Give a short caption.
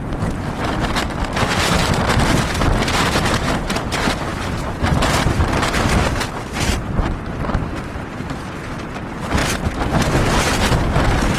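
Strong wind gusting against a tent, the fabric flapping and crackling, with wind rumble on the microphone.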